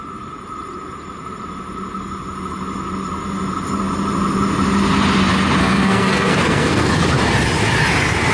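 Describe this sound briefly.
A DB Class 101 electric locomotive hauling an InterCity train passes at speed.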